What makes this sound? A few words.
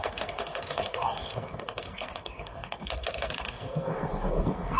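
pencil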